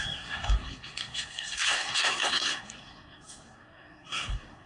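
Trading cards being handled, with a burst of crackly plastic or foil rustling about two seconds in and a few light taps of cards on a wooden tabletop.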